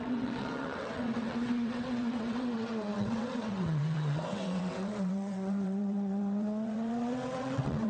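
Rally car engines revving hard through corners on a tarmac stage. The engine note dips about three and a half seconds in as the car slows, then climbs again, and changes abruptly about seven and a half seconds in.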